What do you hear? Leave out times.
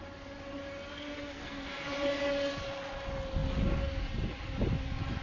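UDI 022 Tylosaurus RC speedboat's brushless electric motor whining steadily at full throttle, with the hiss of spray off the hull.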